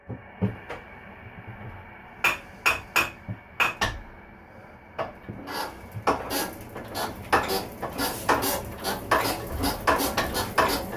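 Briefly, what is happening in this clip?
Metallic clatter of a 1940s Lister JP4 four-cylinder diesel being hand-cranked through its chain-driven starting handle, without electric start.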